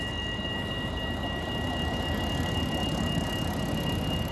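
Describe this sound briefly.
A Siemens Avenio low-floor tram passing over the rails.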